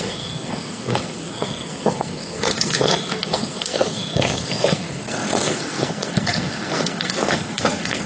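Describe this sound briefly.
Steady high-pitched insect chorus.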